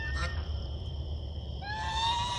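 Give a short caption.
Geese calling at the nest.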